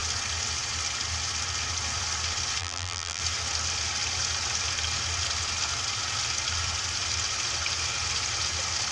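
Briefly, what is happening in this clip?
Top-loading washing machine making a steady low hum with an even hiss over it, heard from inside its drum.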